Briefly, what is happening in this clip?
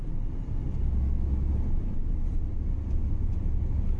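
Concrete mixer truck's diesel engine and road noise heard from inside the cab while driving, a loud steady rumble.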